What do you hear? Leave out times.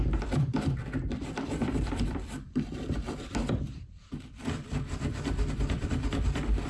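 A few scattered knocks and handling noises.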